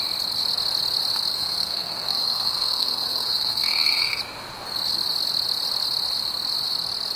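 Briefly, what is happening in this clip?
A chorus of calling animals.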